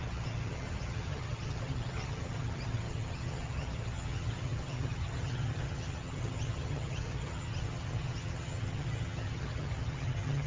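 City park ambience: a steady low rumble and hiss with faint, scattered bird chirps.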